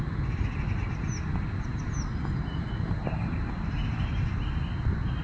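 A few faint bird chirps and calls over a steady low outdoor rumble, with a thin steady high tone.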